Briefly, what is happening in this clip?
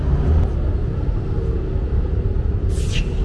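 Tennis balls being hit by rackets and bouncing on a hard court during a rally: a few sharp pops.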